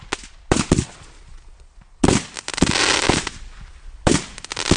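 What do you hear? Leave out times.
Kimbolton 'Accolade' 150-shot, 20 mm firework cake firing: rapid strings of tube launches and bursting shells.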